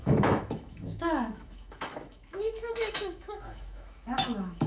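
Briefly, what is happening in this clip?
Cutlery and serving utensils clinking and scraping against plates and bowls as food is dished out at a table, in many short scattered clicks, with voices of adults and children talking throughout.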